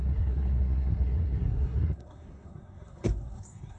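Loud low rumble of a moving vehicle heard from inside its cabin, cutting off suddenly about two seconds in. It is followed by quieter outdoor sound with one sharp knock a little after three seconds.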